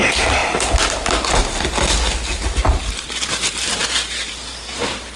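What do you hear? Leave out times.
Plastic wrapping being torn and crinkled as a sealed box of trading cards is opened.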